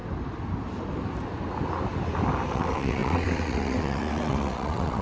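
City street ambience: traffic running past, with wind buffeting the microphone.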